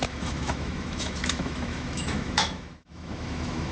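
Armoured bus's engine running with a steady low hum heard inside the cabin, with scattered clicks and rattles. A louder clack comes about two and a half seconds in, then the sound drops out briefly and the hum returns.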